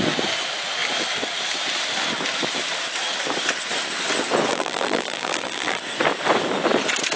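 Battery-powered Power Wheels ride-on toy cars driving and bumping, their small electric motors whining steadily, with scattered knocks in the second half.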